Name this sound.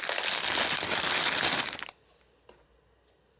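packaging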